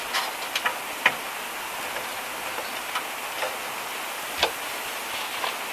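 Pieces of kindling wood clicking and knocking against a small metal wood stove as they are set into its firebox: sparse, irregular light taps, with a louder knock at the end.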